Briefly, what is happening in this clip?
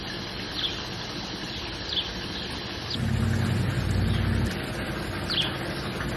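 A small bird giving short, high, downward chirps at irregular intervals over a steady outdoor hiss.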